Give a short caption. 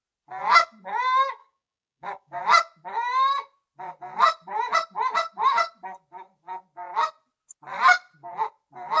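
Canada goose call blown by hand as a demonstration of high goose and low goose notes, with clean honks, many of them breaking from a high note to a low one.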